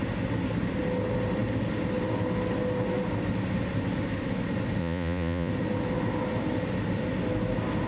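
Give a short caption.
An Amtrak passenger train running at speed, heard from inside its dome car: steady wheel-and-rail noise with a faint, steady high tone over it.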